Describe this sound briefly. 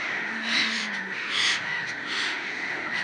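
A flock of gulls calling continuously overhead: a dense chorus of overlapping harsh calls with no break.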